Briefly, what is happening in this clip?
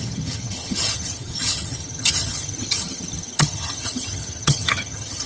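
Dry straw mulch crackling and snapping as hands work soil around a transplanted seedling.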